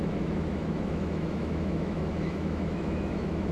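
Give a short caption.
Scania L94UB bus's rear-mounted diesel engine running steadily while the bus drives along, heard from the rear seats inside the cabin.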